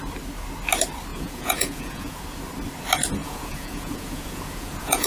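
Computer mouse clicking four times, each a quick double tick, spaced a second or more apart over faint room hum.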